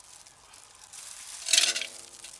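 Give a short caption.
Light clicks of chicken wings being handled and set onto a round metal tray over a charcoal pit.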